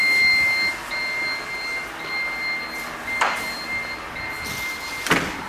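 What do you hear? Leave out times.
Citroën C4 Grand Picasso's powered tailgate closing: its motor hums while a high warning beep sounds with short breaks.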